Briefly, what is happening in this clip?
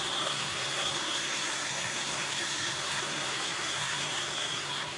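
Cordless drill turning a grain mill's roller shaft, crushing malted barley.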